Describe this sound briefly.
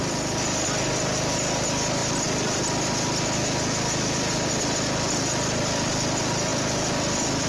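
Craftsman riding lawn tractor's engine running steadily while driving over rough ground, loud and close to the microphone.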